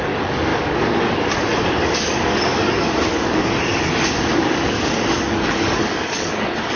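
Electric locomotive hauling a freight train of open wagons rolling past close by: a steady rumble and rail noise, with a sharp high-pitched rattle or screech coming back about once a second.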